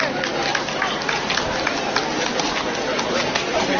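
A carriage horse's hooves clip-clopping on the road at a walk, about three to four strikes a second, clearest in the first two seconds and then fading as it moves off, with onlookers talking around it.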